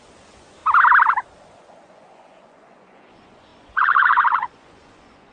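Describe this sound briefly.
Ostrich calling.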